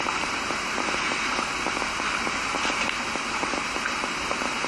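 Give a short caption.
Steady background hiss of the lecture recording with scattered sharp clicks and crackles, about half a dozen spread across the pause.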